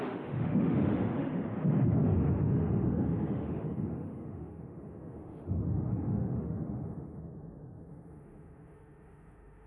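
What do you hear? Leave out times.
Thunder rumbling in two long rolls.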